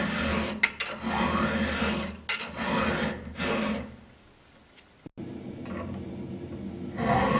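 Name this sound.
file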